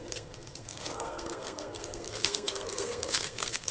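Crinkly packaging being handled and rustled by hand: a run of quiet, short crinkles that grow busier over the second half.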